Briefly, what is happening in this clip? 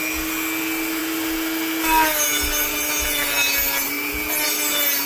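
Dremel rotary tool with a small sanding disc running with a steady whine as it sands the cast aluminium blower case.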